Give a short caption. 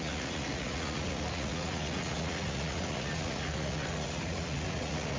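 A 549-horsepower Chevrolet small-block 383 stroker V8 running loudly on an engine dynamometer, holding a steady speed, with the mechanical clatter of the engine and its exhaust.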